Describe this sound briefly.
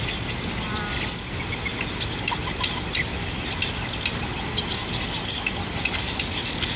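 Insects and birds calling.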